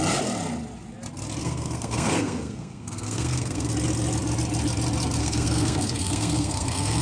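Chevy pickup's drag-race engine revved in a few quick blips, each rising and falling in pitch, then settling into a steady run from about three seconds in.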